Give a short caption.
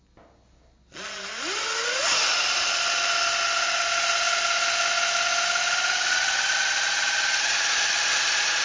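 Pneumatic 3M Dynamic Mixing body filler gun running as it dispenses a bead of mixed filler.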